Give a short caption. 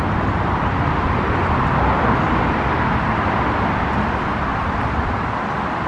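Steady road traffic noise.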